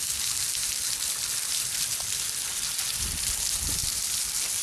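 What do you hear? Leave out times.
Heavy downpour: a steady hiss of rain falling on wet pavement and streaming off the edge of a shelter roof.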